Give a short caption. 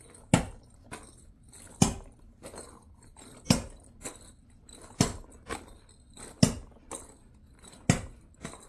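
Jindo dog chewing something hard.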